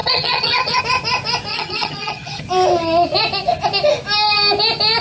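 A baby laughing: a fast run of short giggles for about two and a half seconds, then several longer, drawn-out laughs.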